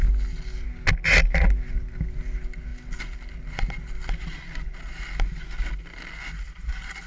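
Snowboard sliding over packed snow, heard through a helmet-mounted GoPro as a low wind-and-motion rumble with scattered knocks and scrapes. A louder scraping rush comes about a second in, and the sound eases off near the end.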